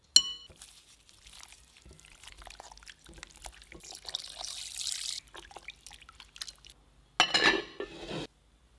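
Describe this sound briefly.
Kitchen preparation sounds.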